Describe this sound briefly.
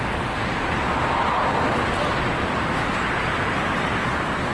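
Outdoor wind noise on the microphone.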